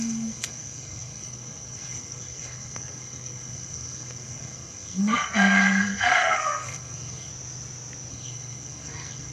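A yellow-crested cockatoo gives one loud call about halfway through, lasting about a second in two parts.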